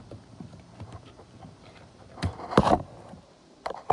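Handling noise from the recording phone being picked up and moved. A few faint clicks come first, then about halfway through a cluster of loud knocks and rubbing close to the microphone, and another just before the end.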